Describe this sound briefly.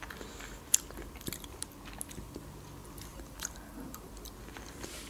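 Close-miked mouth sounds of someone eating cherries: biting and chewing, with scattered soft wet clicks.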